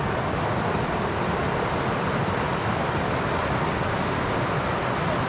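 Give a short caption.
Spring-fed water rushing steadily over shallow stepped rock ledges and small cascades, a continuous even hiss.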